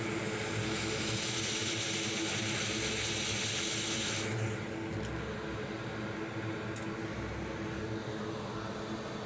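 A jet of air hissing steadily as it blows flux residue off a logic board, cutting off sharply after about four and a half seconds. A steady hum from a running fume-extractor air filter sits underneath, with one faint click about seven seconds in.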